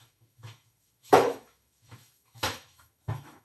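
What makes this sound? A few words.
kitchen utensils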